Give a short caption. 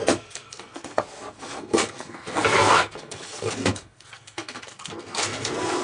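Plastic packing straps being snipped with scissors and pulled off a cardboard box: a run of sharp clicks and snaps, with scraping and rustling of the straps against the cardboard.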